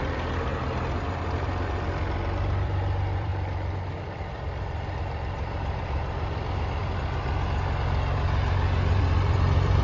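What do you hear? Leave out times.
A Peterbilt 379 semi truck's diesel engine running steadily as the rig manoeuvres.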